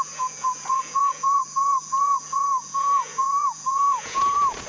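A man whistling an animal call: a series of about a dozen clear notes at one pitch, each rising slightly and then dropping off, the notes growing a little longer toward the end.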